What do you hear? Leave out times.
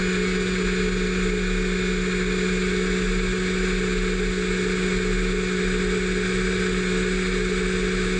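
Electric motor and propeller of a Mini Talon RC plane in flight, a steady whine.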